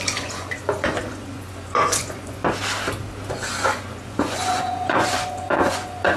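Wooden spatula scraping and knocking against a metal roasting tray and saucepan as sauce and cooked vegetables are pushed off the tray into the pan. The knocks and scrapes come irregularly, with sharper ones in the second half and a short ringing tone about four and a half seconds in.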